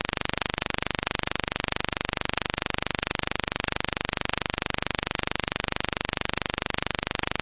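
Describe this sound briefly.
Steady, unchanging hiss with no distinct events.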